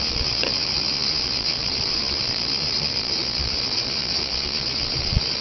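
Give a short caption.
Chorus of cicadas: a steady, high buzz with a fine rapid pulse.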